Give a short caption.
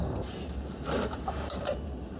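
Liquid trickling quietly, with a few sharp clicks and knocks.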